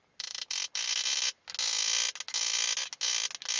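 Kitchen knife rapidly chopping boiled egg whites on a plastic cutting board: fast runs of cuts about half a second long, separated by short pauses.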